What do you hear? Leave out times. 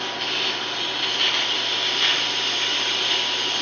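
Steady hiss of a scratch-start DC TIG arc with argon shielding gas flowing through the torch, tack welding 10-gauge stainless steel at about 90 amps.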